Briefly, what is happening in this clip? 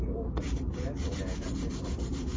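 Fingernails buffed with the blue side of a nail buffer block, rubbed back and forth in quick, continuous strokes.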